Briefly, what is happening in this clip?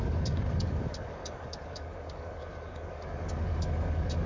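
Diesel locomotives led by an EMD GP40, the GP40's turbocharged 16-cylinder engine giving a deep low rumble as the engines work at low throttle to creep forward.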